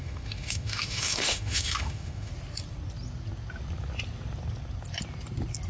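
Pig-tailed macaque biting and chewing a yellow fruit: a sharp bite about half a second in, a run of crunching bites around one and a half seconds in, then scattered small chewing clicks.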